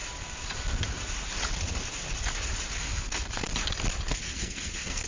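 Wind buffeting an action camera's microphone during a fast ski run, a heavy steady rumble, with the rush of skis on groomed snow and a few sharp clicks about three seconds in.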